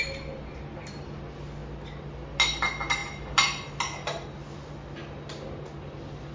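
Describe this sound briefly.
A few light glass clinks and taps from bench work at an analytical balance.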